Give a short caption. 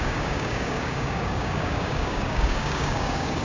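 Street traffic noise, with a motor scooter pulling in and slowing to a stop.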